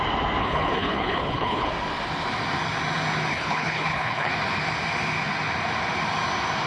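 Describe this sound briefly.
Jet airliner's engines running loud as it passes.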